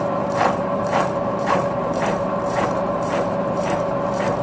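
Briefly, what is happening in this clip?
Milling machine cutting a spline groove in a metal motorbike shaft with a disc cutter at 95 RPM and a slow feed of about 1.25 inches a minute.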